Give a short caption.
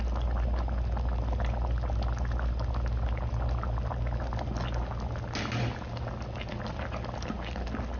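Thick curry simmering in a pot, bubbling and popping steadily.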